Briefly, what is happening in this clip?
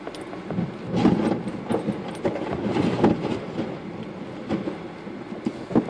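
A car driving over a muddy, rutted dirt road, heard from inside the cabin: a steady low rumble with bumps, knocks and rattles as the wheels drop through the ruts.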